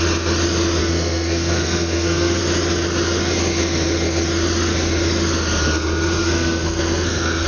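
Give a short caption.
Motor grader's diesel engine running steadily: an even, deep drone with a constant hum above it.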